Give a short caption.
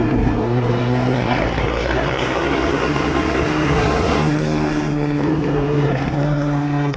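FR450GP race motorcycle's engine running hard at high revs, heard onboard under wind rush.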